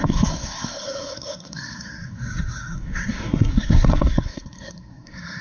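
Birds giving short, harsh, crow-like caws in small groups. A cluster of knocks and thumps about three and a half seconds in is the loudest sound.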